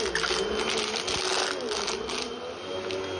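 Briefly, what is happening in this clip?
Vacuum cleaner running, its motor pitch wavering up and down, with several short bursts of rushing hiss.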